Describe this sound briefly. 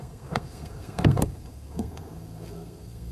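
Cordless driver running a mounting screw into a heater blower motor's plastic housing.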